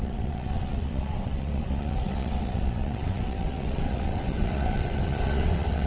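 Steady low engine rumble on the vehicle deck of a roll-on/roll-off passenger ferry while vehicles board.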